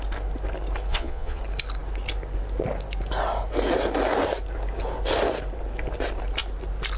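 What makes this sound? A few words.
noodle slurping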